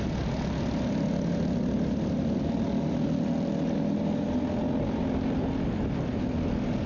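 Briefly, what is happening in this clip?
A Briggs & Stratton LO206 kart engine, a 206 cc single-cylinder four-stroke, running hard and close up as the cadet wing kart laps a dirt oval. Its note stays nearly steady, with slight rises and dips in pitch through the lap.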